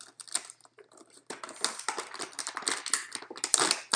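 Cardboard product box being opened and a clear plastic blister tray slid out of it: a run of clicks, scrapes and crinkling, sparse at first and busier from about halfway, loudest just before the end.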